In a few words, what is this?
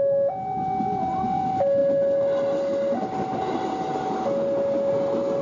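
level crossing alarm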